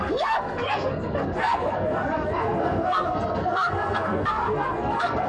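Sustained laughter from many people at once, a sitcom audience laugh track, running steadily and evenly.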